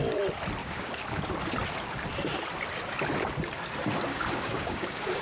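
Wind buffeting the microphone and choppy water slapping against the hull of an anchored small boat, with a few short, low knocks.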